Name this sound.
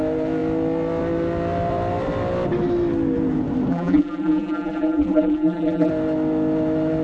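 race car engine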